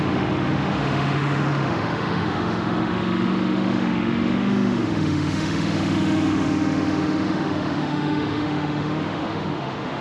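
Car driving on a city road: a steady engine hum with tyre and road noise, the engine note shifting about four and a half seconds in.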